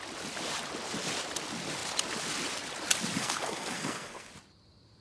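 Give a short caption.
Someone wading through shallow marsh water, the legs sloshing and splashing, with a few sharp splashy clicks.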